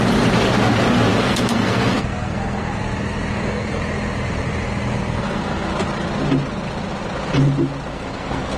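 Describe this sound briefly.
John Deere tractor's diesel engine running steadily, loud and close as the tractor drives.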